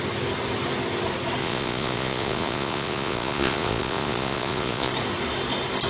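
A metal slotted spatula clinking against a metal frying pan while lifting fried fritters out of the oil: a light clink about halfway through and a sharper one near the end, over a steady mechanical hum.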